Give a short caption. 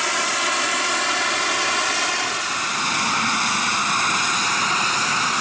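Model jet turbine (ENJET E160) of an RC J-10B jet running at high power: a continuous whine with a rush of air, its tone sweeping up and down as the jet climbs, hangs and passes.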